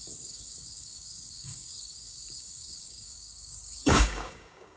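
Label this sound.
shotgun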